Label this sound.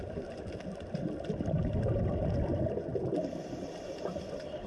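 water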